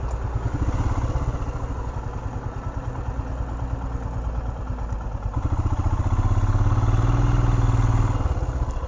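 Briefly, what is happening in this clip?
Royal Enfield Himalayan single-cylinder motorcycle engine running over a rough dirt track, with clatter.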